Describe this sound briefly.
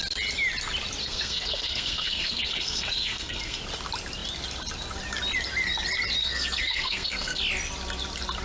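Several songbirds singing and calling, with overlapping chirps and warbled phrases throughout, over a low trickle of water and a steady low rumble.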